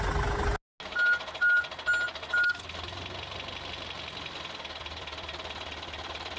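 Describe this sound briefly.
Tractor engine sound running steadily, broken by two abrupt cuts.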